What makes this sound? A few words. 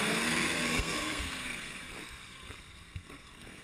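motorcycle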